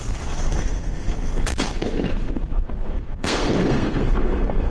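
Two loud bangs from 6-inch aerial firework shells, about two seconds apart, the second trailing off in a rumbling tail.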